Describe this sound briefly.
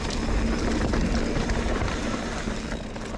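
Trek Fuel EX 8 full-suspension mountain bike ridden along a dirt trail: a steady rush of tyre and wind noise with frequent rattles and knocks from the bike over bumps.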